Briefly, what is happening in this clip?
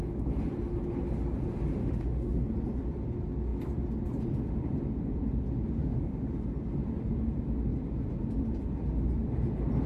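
V/Line VLocity diesel railcar running along the line, heard from the driver's cab: a steady engine drone and hum with rail noise.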